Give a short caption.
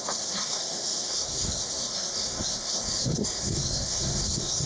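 Giraffe gnawing and sucking on a bone (osteophagy).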